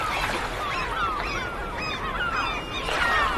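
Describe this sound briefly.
A flock of gulls calling continuously, many short cries overlapping into a steady chatter.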